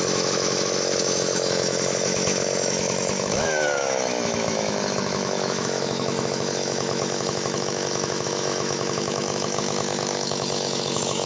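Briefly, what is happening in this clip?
Echo 701s VL two-stroke chainsaw engine running steadily.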